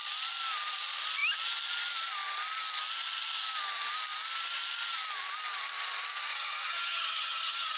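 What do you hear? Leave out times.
WORX WG305 14-inch corded electric chainsaw cutting down through a birch log under load: a steady whine whose pitch wavers slightly as the chain bites.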